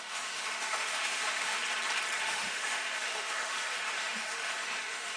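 Audience applauding, breaking out suddenly and holding steady for several seconds before easing slightly near the end.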